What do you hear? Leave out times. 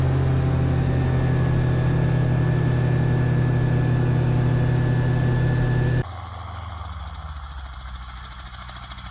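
Rotax 915 four-cylinder turbocharged engine of a Niki Kallithea gyroplane. It first runs steadily as heard inside the cockpit.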